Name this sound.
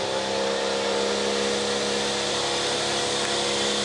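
diesel truck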